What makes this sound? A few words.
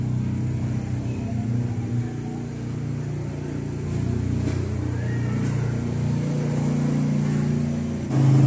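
motor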